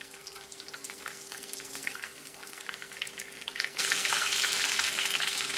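Oil sizzling and crackling in a pan as masala-coated king fish (surmai) steaks shallow-fry. The sizzle is faint at first and turns suddenly louder about three and a half seconds in.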